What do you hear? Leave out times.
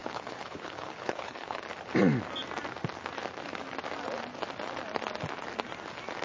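Light rain pattering steadily close to the microphone, a haze of small irregular ticks.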